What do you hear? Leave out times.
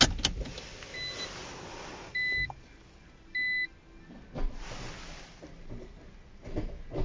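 Electric actuator motors of an MMT automated manual gearbox whirring in short runs and clicking while the clutch and gear-shift actuators are calibrated. The clicks come several times.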